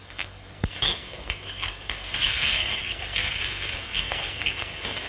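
A single sharp knock about half a second in, then light scattered clicks and ticks over steady hiss.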